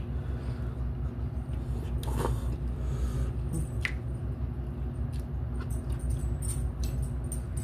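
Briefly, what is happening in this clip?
Eating sounds: plastic forks clicking and scraping in paper cups of instant ramen.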